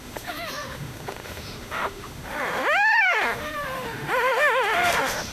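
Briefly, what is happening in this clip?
Newborn French bulldog puppies whining and squealing.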